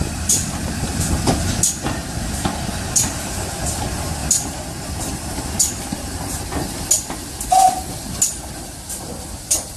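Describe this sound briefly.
GWR Manor Class 4-6-0 steam locomotive No. 7820 Dinmore Manor running slowly past with steam hissing.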